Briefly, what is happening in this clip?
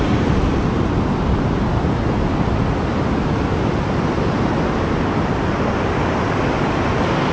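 Ocean surf breaking and washing up over a sandy beach, a steady rush of water with wind rumbling on the microphone.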